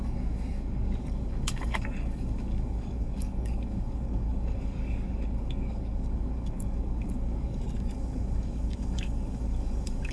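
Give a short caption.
A man chewing a fried steak biscuit, with faint mouth sounds now and then over a steady low hum in a car's cabin.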